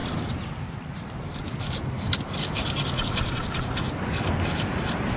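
Sand being shaken through a perforated metal beach sand scoop, a dry scratching hiss with many small ticks of grains against the metal, thicker in the second half, over a steady low rumble.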